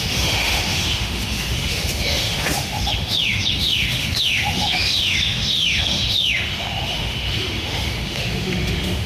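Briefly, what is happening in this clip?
Birds chirping in runs of quick, falling notes, over a low steady rumble.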